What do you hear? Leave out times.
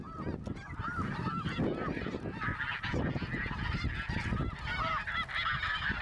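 A large flock of snow geese calling overhead: a dense chorus of many overlapping high yelping honks.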